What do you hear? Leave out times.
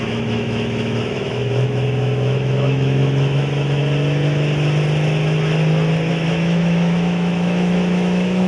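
Diesel pickup truck engine pulling a weight-transfer sled under heavy load.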